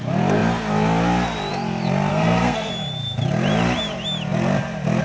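Side-by-side UTV's engine revving hard under load as it climbs a steep dirt slope. The pitch rises and falls in several surges, with a long high stretch in the first half and shorter bursts of revs later on.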